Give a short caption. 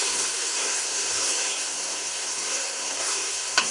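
Meat and spice masala sizzling in hot oil in an aluminium pressure cooker, with a wooden spoon stirring and now and then knocking and scraping against the pot.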